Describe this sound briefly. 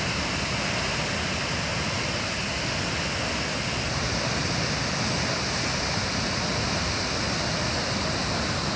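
Large waterfall plunging into its pool: a steady, loud rush of falling water.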